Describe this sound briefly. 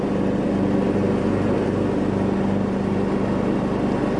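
Troy-Bilt Bronco riding mower's 18.5 hp Briggs & Stratton engine running steadily as the mower drives forward. Under load, the engine surges a little.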